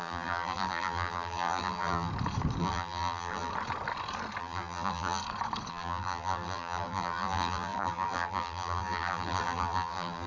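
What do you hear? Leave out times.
Mountain bike rolling over a dirt and gravel trail: steady tyre noise on stones and leaves, with frequent clicks and rattles from the bike.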